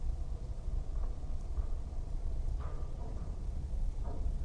Collapsed metallic watertower still laying on the ground. The locals told me the watertower collapsed from the strong wind. Small omni mics and geophone were used in this recording.